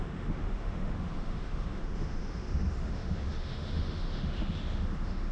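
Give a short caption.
Outdoor ambience.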